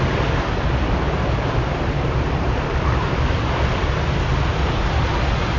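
Water rushing and churning in a river rapids ride channel around a round raft, with wind rumbling on the microphone.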